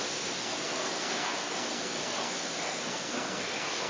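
Steady, even rushing hiss of machine-shop background noise, with no distinct knocks or tones standing out.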